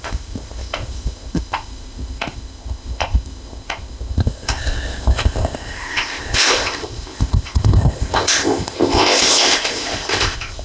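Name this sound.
clock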